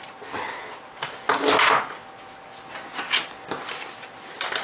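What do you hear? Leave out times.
Hands handling dashcam accessories and packaging on a wooden table: scattered light clicks, taps and rustles as bagged parts and small pads are picked up and set down.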